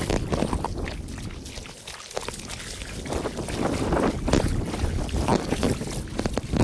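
Footsteps wading and splashing through shallow water over mud, in an uneven series of sloshes, with wind buffeting the microphone.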